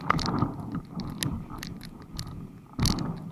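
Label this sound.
water slapping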